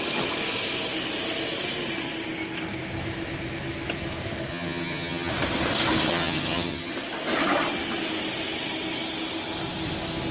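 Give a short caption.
Diesel demolition machinery running steadily while wreckage of the house is broken up, with irregular cracks and crunches of splintering debris.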